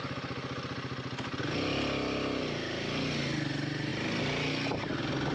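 Royal Enfield Himalayan 450's single-cylinder engine running on the move, its note rising and falling with the throttle from about two seconds in.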